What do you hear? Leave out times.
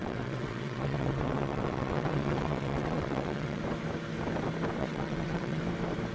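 Snowmobile engine running at speed, with wind buffeting the microphone.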